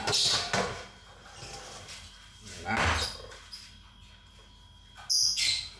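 Kitchen cookware being handled while a hot metal pan of steamed macaroni schotel is taken out: a brief clatter under half a second in, a sharp knock about two and a half seconds in, and a short high scrape near the end.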